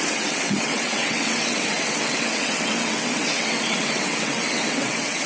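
Steady hiss of onion paste and curry leaves sizzling in oil in a steel kadai on a gas stove, with one light knock about half a second in.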